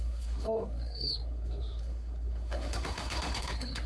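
A young squeaker pigeon giving a few thin, high peeps, then near the end a second-long flurry of pigeon wings flapping.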